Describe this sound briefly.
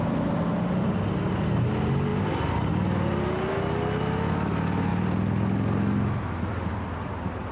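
Sports car engines accelerating hard in three surges, the pitch climbing through the revs each time before falling away, over steady traffic noise.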